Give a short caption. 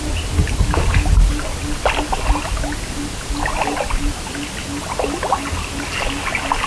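Lake water sloshing and trickling as a person wades and works with their hands in shallow water. Scattered short high chirps run throughout.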